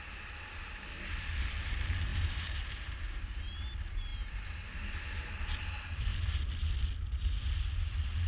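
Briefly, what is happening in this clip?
Wind rushing and buffeting over an action camera's microphone on a paraglider flying wingovers, swelling and fading several times as the glider swings through the turns.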